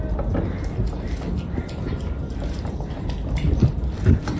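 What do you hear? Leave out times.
A baby monkey eating corn: faint, scattered wet chewing clicks.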